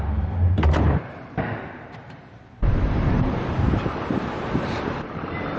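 A front door's latch clicks sharply about a second in as the door is opened by hand. Near three seconds in the sound changes abruptly to steady outdoor traffic rumble.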